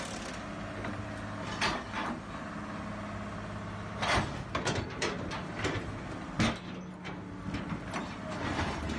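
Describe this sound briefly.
Caterpillar E200B crawler excavator's diesel engine running and changing pitch as the boom, arm and bucket are worked.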